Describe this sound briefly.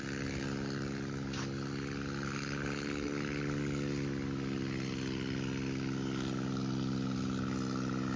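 A motor engine running steadily with a low hum, its pitch wavering slightly now and then.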